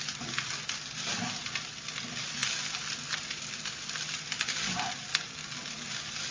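Cooked rice stir-frying over a high flame in a kadai: a steady sizzle, with the spatula scraping and clicking against the pan as the rice is turned gently from the bottom up.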